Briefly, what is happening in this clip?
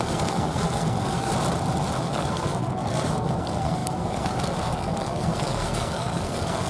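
Steady road noise inside a Chevy driving on a rain-soaked highway: tyres on the wet road and a low engine and road drone, with rain on the windscreen.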